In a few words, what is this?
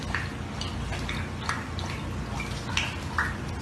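dog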